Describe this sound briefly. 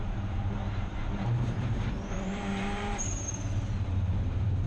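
Turbocharged 13B rotary engine of a Mazda RX8 race car pulling hard, its revs climbing in long sweeps that are cut off suddenly by upshifts several times. A high whine rises with each pull.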